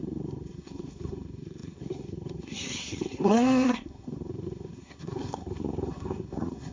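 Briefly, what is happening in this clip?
A just-woken tabby cat purring steadily.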